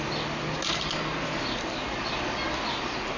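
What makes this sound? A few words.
plastic rings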